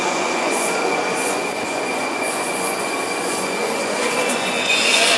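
Metro train noise heard from inside a standing Ezh3 subway car with its doors open at a station: a steady rumble with a thin, steady high whine over it, and a rise of hiss near the end.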